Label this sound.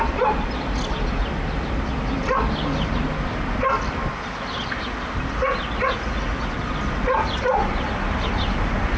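animal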